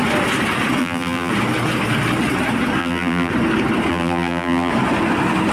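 Heavy diesel engines running steadily: a dumper truck idling close by and a JCB 4DX backhoe loader driving up with a loaded bucket.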